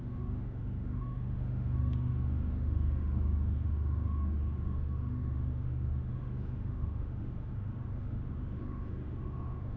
inside the old pump room - machines humming